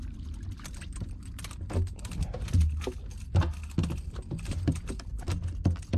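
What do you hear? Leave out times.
A landed fish and the angler's hands knocking and thumping on a plastic floating dock as the fish is brought in and unhooked.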